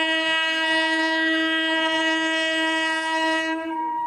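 Horn of an approaching electric local train sounding one long, steady blast of about four seconds, which stops shortly before the end. A steady high-pitched tone continues underneath and carries on briefly after the horn stops.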